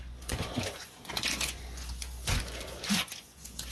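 Pokémon trading cards being gathered off the playmat and stacked by hand: quiet scrapes and shuffles of card stock, with a sharp tap about two and a half seconds in.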